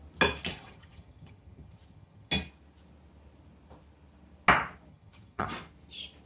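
Metal spoon knocking and clinking against a glass mixing bowl as fruit is stirred in cream: several separate knocks, the loudest about four and a half seconds in.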